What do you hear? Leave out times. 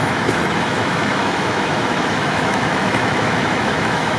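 Steady road traffic noise.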